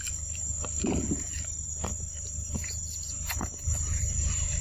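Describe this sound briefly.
Forest ambience around a group of macaques.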